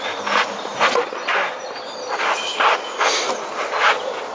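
A tennis racket strikes a ball once, sharply, about a second in. Around it, shoes scuff and shuffle on the clay court.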